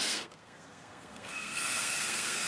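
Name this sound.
cordless drill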